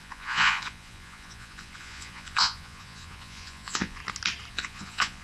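Scattered clicks and taps of hard cured resin figures being handled and prised out of a silicone mould. There is one sharper click about two and a half seconds in, then a quick run of small clicks near the end.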